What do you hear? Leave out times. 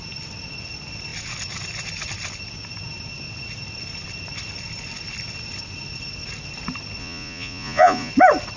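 Young macaque squealing.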